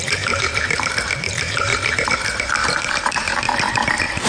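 Red wine poured from a bottle into a glass: a quick, irregular patter of small clicks and short pings at several pitches, the ringing of bubbles forming in the liquid. It stops shortly before the end.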